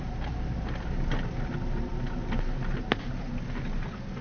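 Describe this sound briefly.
Pickup truck rolling slowly, heard from inside the cab: a steady low engine and road rumble.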